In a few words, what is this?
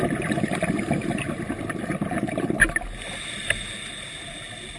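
scuba bubbles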